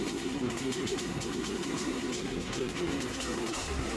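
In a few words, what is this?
scooter engine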